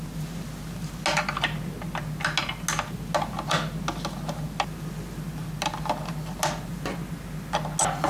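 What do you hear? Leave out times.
Hands handling a red plastic Megahouse 'Choco de Coin' chocolate-coin maker: scattered clicks and knocks of plastic parts being fitted and pressed.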